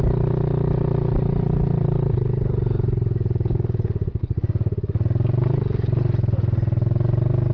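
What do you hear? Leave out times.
110cc pit bike engine running hard as the bike climbs.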